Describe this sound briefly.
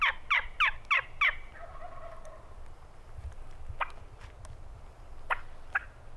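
Turkey calls at close range.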